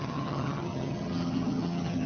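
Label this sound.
motorcycle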